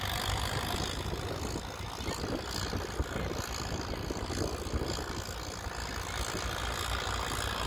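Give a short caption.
Farm tractor engines idling.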